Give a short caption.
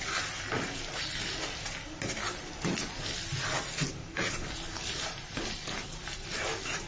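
Spice paste frying in a wok as curd is stirred into it.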